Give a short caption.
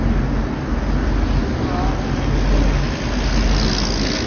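City street ambience.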